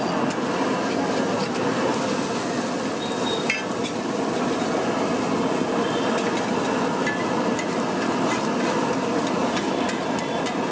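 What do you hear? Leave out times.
Flat steel spatula tapping and scraping on a large iron tawa in rapid, continual clinks as egg bhurji is chopped and stirred, with the mixture sizzling underneath.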